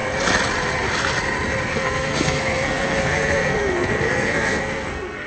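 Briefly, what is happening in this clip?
Electric motor and gear drivetrain of a Traxxas TRX-4 RC crawler whining, its pitch rising and dipping with the throttle.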